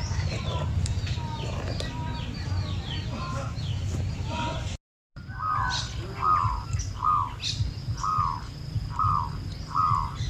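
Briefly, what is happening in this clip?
Outdoor ambience of small birds chirping.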